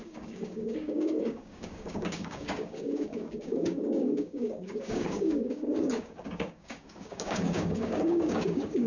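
Racing pigeons cooing, a continuous low warbling with scattered faint clicks, growing louder near the end.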